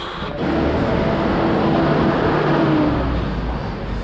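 Wheels rolling over concrete: a steady rumbling noise that starts about half a second in and eases off near the end.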